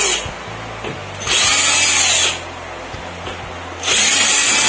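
A handheld electric power driver runs in three short bursts of about a second each, spinning up and winding down each time, as screws are backed out to take the receiver's boards apart.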